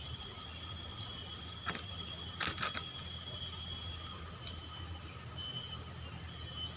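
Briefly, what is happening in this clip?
Steady high-pitched drone of insects in the forest undergrowth.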